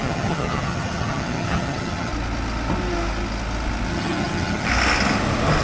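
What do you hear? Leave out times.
Caterpillar D6N LGP crawler dozer's diesel engine running as the machine moves on its tracks.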